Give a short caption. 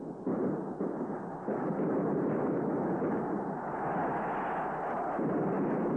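A large football stadium crowd roaring, swelling and falling in waves, on an old 1962 film soundtrack.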